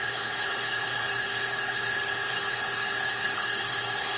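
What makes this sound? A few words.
lathe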